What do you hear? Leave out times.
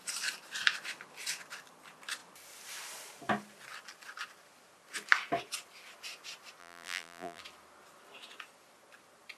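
Paper coffee filter being creased, opened and pressed into a dripper by hand: crisp, irregular paper crinkling and rustling.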